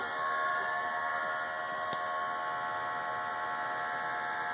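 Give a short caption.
Smoke machine's air pump running with a steady buzzing hum as it pushes smoke into the engine's intake to find vacuum leaks.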